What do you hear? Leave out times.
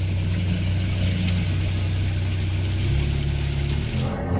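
Sherp all-terrain vehicle's diesel engine running steadily, with a hiss over the engine hum.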